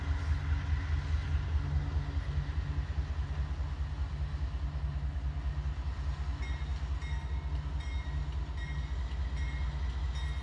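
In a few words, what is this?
diesel locomotive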